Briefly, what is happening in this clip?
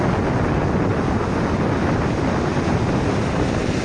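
Shallow sea surf washing over a sandy beach: small waves breaking and foam rushing in, a steady rushing with a brighter hiss now and then. Wind buffets the microphone throughout.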